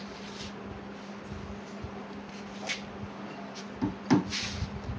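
A metal hand tool scraping and knocking against the top frame of an old wooden cabinet: a few light taps, then a cluster of louder knocks near the end, over a steady low hum.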